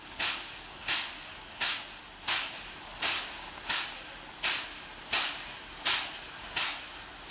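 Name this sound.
steam locomotive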